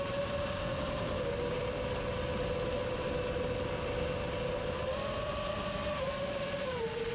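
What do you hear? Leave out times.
Brushless motors of an iFlight Nazgul5 V2 5-inch FPV quadcopter whining in flight, the pitch stepping up and down with throttle changes several times, over a steady low rush of wind noise.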